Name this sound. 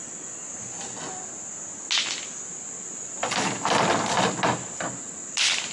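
rocks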